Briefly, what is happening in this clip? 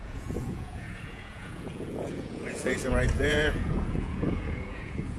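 Street noise while cycling.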